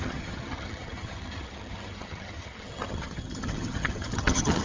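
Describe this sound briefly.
Mountain bike riding down a rough trail: tyres on dirt, and the bike rattling with sharp knocks over rocks and roots.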